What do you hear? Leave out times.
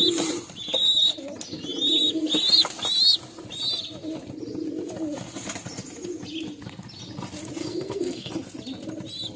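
Domestic pigeons cooing in a low warble.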